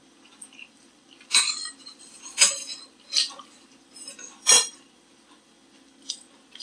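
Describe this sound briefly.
A metal fork clinking and scraping against a dish while tofu is cut and picked up: about eight sharp clinks spread unevenly, over a faint steady low hum.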